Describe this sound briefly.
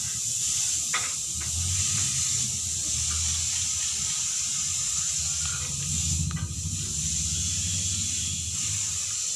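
Steady hiss with a low hum underneath.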